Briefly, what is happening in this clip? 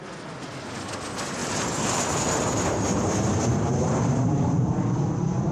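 Formation of Sukhoi Flanker-type twin-engine fighter jets flying past.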